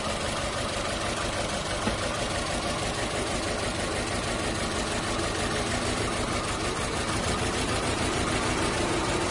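2013 Holden Trax's Ecotec four-cylinder petrol engine running with a bad misfire, a steady, uneven pulsing run: the P0300 random-misfire fault, which the owner traces to a failing ignition coil pack.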